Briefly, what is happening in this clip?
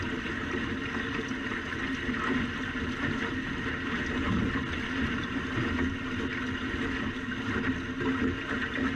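Water rushing and splashing along the hull of an aluminum Grumman canoe under sail in gusty wind, with wind buffeting the microphone.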